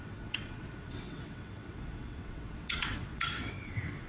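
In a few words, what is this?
spoon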